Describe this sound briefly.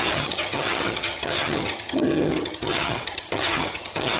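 Honda CR125 two-stroke dirt bike being kicked over while flooded with fuel.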